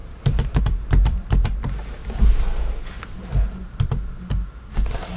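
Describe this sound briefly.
Computer keyboard typing: an irregular run of key clicks.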